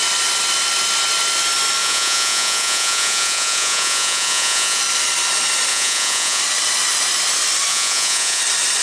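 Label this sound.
background hiss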